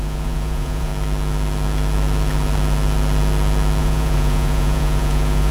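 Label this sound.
hum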